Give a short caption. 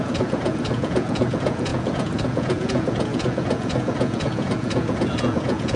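Burrell Gold Medal steam tractor's engine running, its crosshead, rods and valve gear giving a fast, steady mechanical clatter of fine, even clicks.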